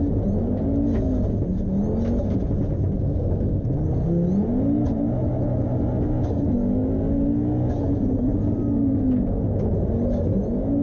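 Audi Quattro Group 4 rally car's turbocharged five-cylinder engine heard from inside the cabin under hard acceleration. Its note climbs and drops back again and again as the car goes through the gears, with short sharp cracks scattered between.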